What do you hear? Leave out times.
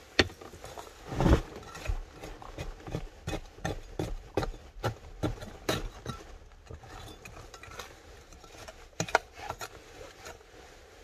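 Small metal hand trowel scraping and clinking against stony soil and pebbles while digging out a hole in an earth wall.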